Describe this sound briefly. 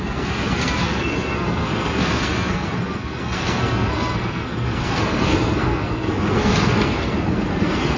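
WashTec SoftCare² Takt rollover car wash machinery running: a loud, steady, dense rush of noise.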